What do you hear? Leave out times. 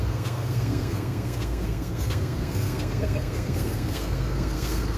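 Floodwater rushing down a street in heavy rain: a loud, steady rushing noise with a deep rumble underneath and scattered sharp ticks.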